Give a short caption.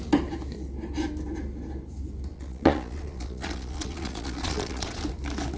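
Plastic mailing bag being cut with scissors and torn open by hand.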